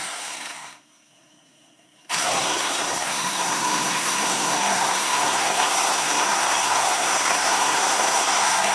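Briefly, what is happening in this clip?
Corded jigsaw cutting through thick pallet plywood. It runs in several long spells, each stop marked by a falling pitch as the motor spins down.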